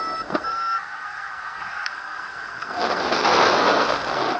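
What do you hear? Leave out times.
Paragliding variometer beeping in a run of short high tones, the signal that the glider is climbing in lift.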